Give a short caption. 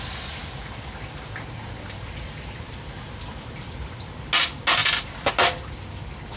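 Metal parts of a 4L60E automatic transmission being handled.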